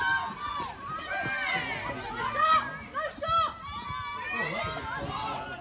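Several high-pitched voices calling and shouting in short bursts across a football pitch during play, over low spectator chatter.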